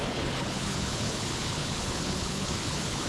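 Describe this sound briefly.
Grotto Falls, a waterfall pouring down onto rock into a pool.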